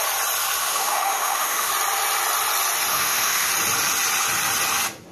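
Tap water from a pull-out kitchen faucet head pouring in a steady stream into a clay pot of fish, shut off suddenly about four and a half seconds in.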